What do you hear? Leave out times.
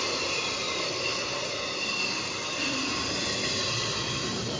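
Double-stack intermodal container train passing close by: a steady, loud rush and rattle of the well cars' wheels on the rails, with thin high tones from the wheels coming and going.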